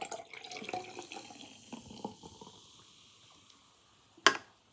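Beer poured from a can into a glass, splashing and fizzing as the glass fills and foams, fading out after about three seconds. Two sharp knocks near the end.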